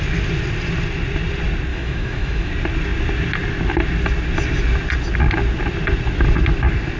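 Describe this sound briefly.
Wind rushing and buffeting over an action camera's microphone during a tandem paraglider flight, with scattered light clicks and rattles.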